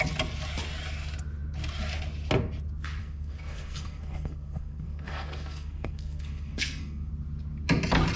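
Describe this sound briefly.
Metal trays being slid onto the shelf rack of a Harvest Right freeze dryer.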